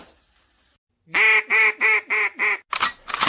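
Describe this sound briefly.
Duck-like quacking, five quick quacks in a row, each dipping in pitch.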